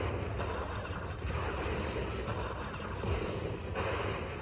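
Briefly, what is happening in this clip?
Lightning Link slot machine tallying a finished hold-and-spin bonus.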